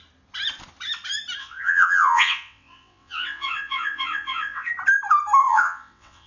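Caged kepodang timur, a kind of oriole, singing loud, quick phrases of sliding notes separated by short pauses, with a longer busy run about halfway through.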